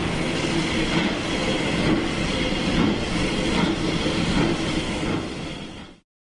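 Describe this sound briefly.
Steam train running, with rail clatter.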